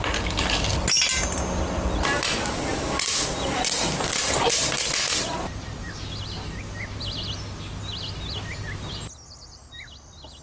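Popcorn kernels popping in a hot pan: sharp, irregular pops over a sizzle for about six seconds, then only a quieter hiss that drops away near the end.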